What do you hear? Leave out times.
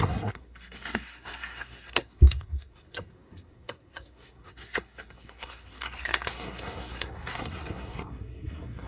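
Sticker sheets and clear plastic binder sleeves being handled.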